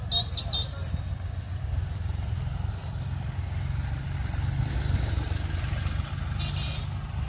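Massey Ferguson diesel tractor running steadily in a neighbouring field, a continuous low engine rumble, with a few short high chirps near the start and again about six seconds in.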